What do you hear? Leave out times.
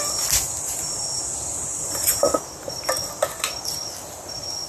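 Forest insects.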